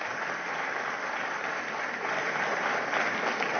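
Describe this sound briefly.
Audience applauding.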